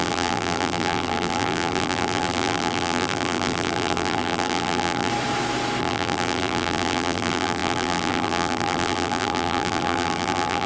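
A machine running steadily, a constant noisy drone with one steady whine above it.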